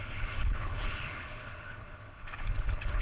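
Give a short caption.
Downhill mountain bike descending a dirt forest trail, heard from a camera riding with it: wind buffeting the microphone in uneven gusts of low rumble, over tyre noise on the dirt and scattered knocks and rattles from the bike over bumps.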